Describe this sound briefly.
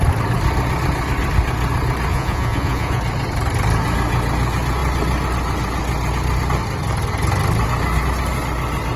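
Mitsubishi MT33 compact tractor's diesel engine running steadily at low speed as the tractor is driven slowly with a rotary tiller mounted on the back.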